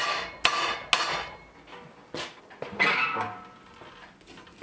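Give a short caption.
Hand hammer striking a hot metal bar clamped in a bench vise, bending it during hand forging.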